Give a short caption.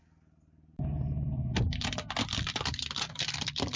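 A car's tyre rolling slowly onto small objects and crushing them, over the low running of the car's engine, in several short takes. Sharp cracks and crunches come as things break under the tyre.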